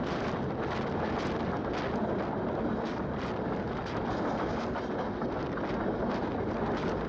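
EMD GR-12 two-stroke diesel locomotive running down the line, heard from its outside walkway: a steady engine and running-gear din with sharp knocks as the wheels go over the rough track, about one or two a second. Heavy wind buffets the microphone throughout.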